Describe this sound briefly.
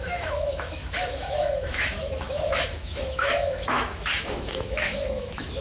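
Doves cooing over and over in short, low, rising-and-falling calls, with scattered clicks and knocks.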